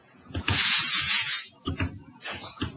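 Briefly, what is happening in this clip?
Computer mouse clicking a few times, short sharp taps between several bursts of breathy hiss on a close microphone.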